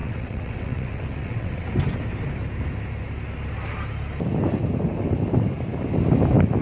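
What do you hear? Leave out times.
Canter lorry on the move: a steady engine and road rumble with a few sharp knocks.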